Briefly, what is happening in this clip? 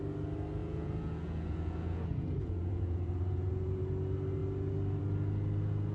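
V8 engines at wide-open throttle, heard from inside a car's cabin: several long pulls with the pitch climbing, each broken by a drop at a gear change.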